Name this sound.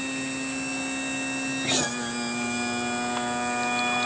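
outboard trim motor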